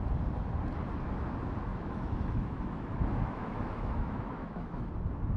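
Steady rumble of road traffic on the highway overpass overhead, heard from beneath the bridge.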